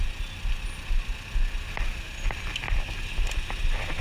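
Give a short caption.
Riding a city bicycle over a rough street: a steady low rumble of wind and road noise, with sharp rattling clicks from the bike over bumps.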